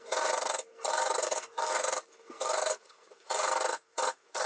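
Lightweight maul rapidly tapping a Barry King steep-edge beveler into tooling leather, in about eight short bursts of quick strikes with brief pauses between as the tool is walked along the carved line.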